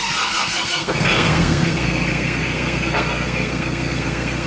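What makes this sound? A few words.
tractor engine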